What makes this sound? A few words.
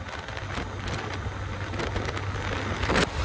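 wind noise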